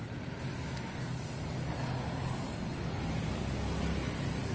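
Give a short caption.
Acetylene (carbide) gas welding torch flame hissing steadily while welding a broken motorcycle exhaust pipe, over a low rumble.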